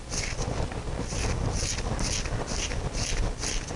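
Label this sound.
scouring pad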